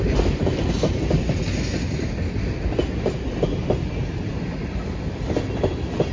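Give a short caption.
Freight train of tank cars rolling steadily past close by: a continuous rumble of steel wheels on rail, with rapid clicking as the wheels run over rail joints.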